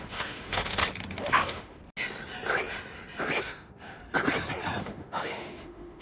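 Pained gasps, groans and strained breathing from people struggling over a leg caught in a trap, with scuffling in snow. A low held note comes in near the end.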